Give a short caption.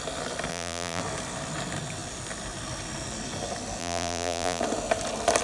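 Model VT 98 railbus running on a model railway: a steady hissy rolling noise from wheels and motor on the track, with scattered small clicks.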